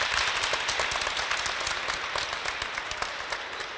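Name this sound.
applause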